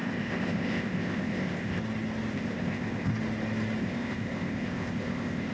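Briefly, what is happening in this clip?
Caterpillar RM-500 rotary mixer working, its diesel engine and mixing rotor giving a steady drone with a constant low hum.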